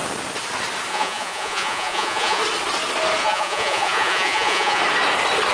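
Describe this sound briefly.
Mine-train roller coaster running along its track: a steady rattling clatter of wheels and cars.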